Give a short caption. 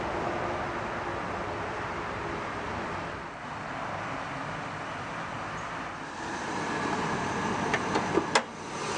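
2000 Ford F-150's 5.4-liter Triton V8 idling steadily.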